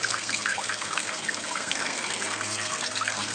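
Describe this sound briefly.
Water trickling steadily in a small garden fish pond, an even splashing hiss.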